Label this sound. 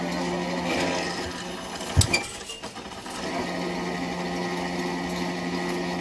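pile driver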